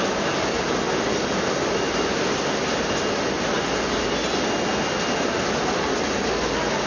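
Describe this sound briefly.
Steady mechanical din of a poultry dressing plant's processing line, the overhead shackle conveyor running with a constant rolling clatter and rumble.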